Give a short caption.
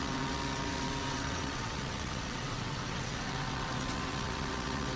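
BMW E36 325i's M50B25 straight-six, fitted with Schmiedmann headers and a TA Technix exhaust, droning at nearly steady revs while cruising at speed, heard from inside the cabin.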